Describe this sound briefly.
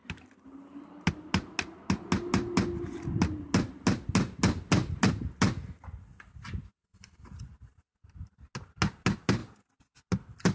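Hammer driving nails into a metal drip edge at a roof eave.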